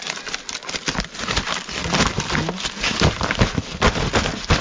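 A run of irregular clicks and knocks with crinkling rustle, getting busier and louder in the second half.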